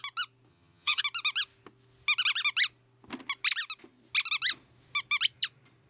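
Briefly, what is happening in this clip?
Squeaky tennis-ball dog toy being squeezed, giving about seven quick runs of sharp, high squeaks with short pauses between them.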